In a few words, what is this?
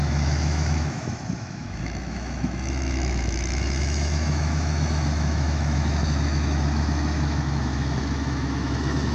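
motor grader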